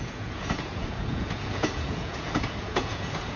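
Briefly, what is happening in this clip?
Wheels of passenger coaches clacking over rail joints as a departing train passes close by.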